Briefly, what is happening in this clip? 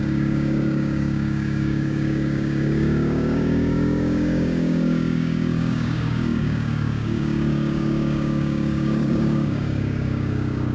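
Ducati Hypermotard 950 SP's L-twin engine running under way.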